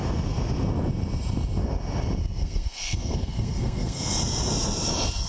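Wind rushing over the microphone on a zipline ride, with the trolley's pulleys running along the steel cable; about three and a half seconds in, a high steady whine from the trolley comes up on top of the wind.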